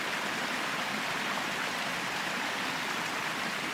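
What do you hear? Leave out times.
Small waterfalls spilling over rock ledges into a shallow stream, a steady rushing of water.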